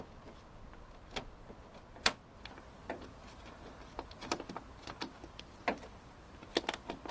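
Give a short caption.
Plastic moisture membrane on the inside of a car door being worked loose by hand: irregular sharp clicks and crackles.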